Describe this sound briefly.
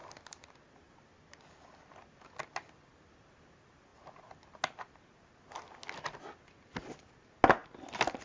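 Sharp plastic clicks and knocks as AA batteries are fitted into the Logitech K400 wireless keyboard's battery compartment and the keyboard is handled, with bursts of crinkling from the plastic packaging film and paper around it.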